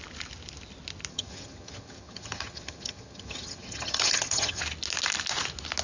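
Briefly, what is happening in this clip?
Hands stretching and squishing a glossy icing slime mixed with foam beads, giving scattered crackles, crinkles and crunchy pops.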